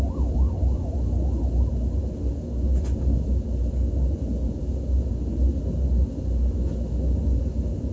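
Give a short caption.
A KTX high-speed train running, heard from inside the passenger cabin as a steady low rumble.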